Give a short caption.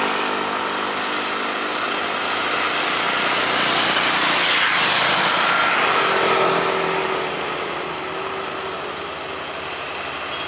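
Diesel trucks pulling up a highway grade, with motorcycles, passing close one after another.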